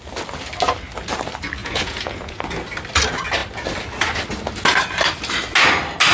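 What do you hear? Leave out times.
Irregular clattering and a few heavy knocks on a building site.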